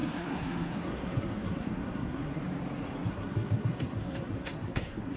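Yamaha scooter's single-cylinder engine idling steadily, with a couple of light clicks a little past halfway.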